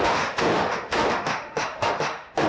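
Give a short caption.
Handgun fire in a bowling-pin shoot.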